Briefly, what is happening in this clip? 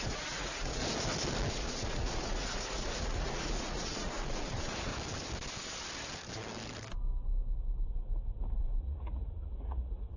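Dashcam recording of a car on the move.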